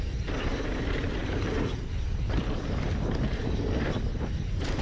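Mountain bike riding down a dirt singletrack: knobby tyres rolling and crunching over the dirt, with wind buffeting the camera's microphone as a steady low rumble.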